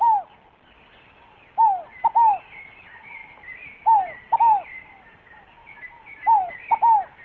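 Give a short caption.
A fogo-apagou ground dove cooing.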